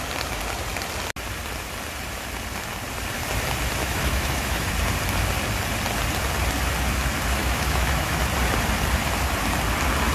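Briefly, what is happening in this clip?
Steady rain falling on leaves and ground, mixed with a shallow stream running over rocks.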